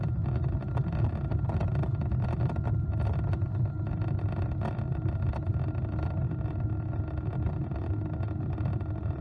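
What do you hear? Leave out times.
Boeing 777-200 jet engines and rushing air heard from inside the cabin.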